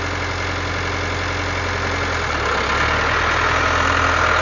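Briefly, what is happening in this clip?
Farm loader tractor's engine running as the tractor drives off.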